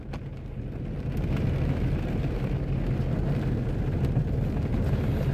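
Heavy rain falling on a car's windshield and roof, heard from inside the cabin as a steady wash of noise, with a steady low hum underneath and a few faint ticks of drops early on.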